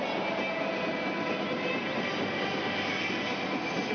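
Steady stadium crowd noise from the spectators in the stands: an even wash of sound with no sudden cheer.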